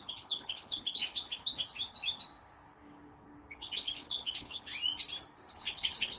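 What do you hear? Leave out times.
Caged European goldfinch singing: long bouts of rapid, high, tinkling twitters and trills, broken by a few short pauses.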